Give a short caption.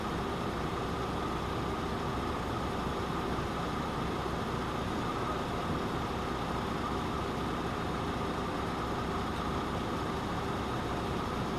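Steady hum of a vehicle engine idling.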